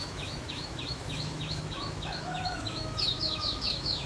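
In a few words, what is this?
bird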